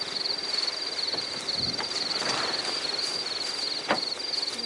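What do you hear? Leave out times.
Cricket trilling steadily in a high, finely pulsed note, with a few faint clicks.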